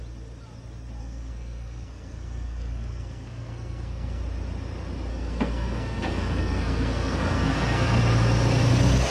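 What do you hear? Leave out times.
Stainless-steel diesel railcar train passing close by: a low diesel engine drone and the rush of wheels on rail, with scattered clicks.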